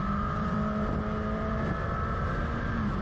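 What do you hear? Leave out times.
Motorcycle engine running under way.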